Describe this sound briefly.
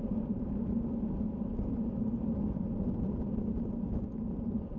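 Wind rushing over the microphone of a camera carried on a racing bicycle at speed, with tyre and road noise and a steady low hum.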